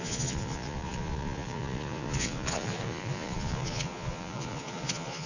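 Small metal reel of a miniature pen-style fishing rod being handled and cranked: scattered light clicks and rubbing, with one sharp click near the end, over a low steady background rumble.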